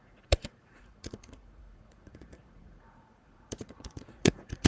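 Computer keyboard typing: scattered keystrokes, then a quicker run of them near the end with a couple of louder strikes.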